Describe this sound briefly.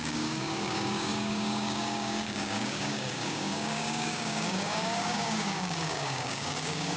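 Engines of several small demolition-derby cars running and revving as they drive around a dirt arena, pitch rising and falling.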